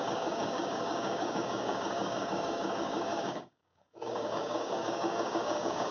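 Electric sewing machine running steadily, stitching a close zigzag (satin) stitch around a fabric appliqué. It stops for a moment about three and a half seconds in, then runs again.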